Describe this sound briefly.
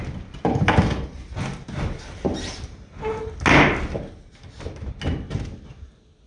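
A hammer knocking and working at wooden panel boards and framing, loosening a wall panel. The knocks are irregular, with scraping between them and short pauses.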